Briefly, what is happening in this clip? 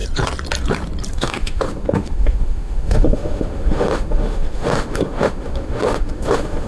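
Close-miked biting and chewing of frozen ice dusted with matcha powder: a quick, continuous run of crisp crunches.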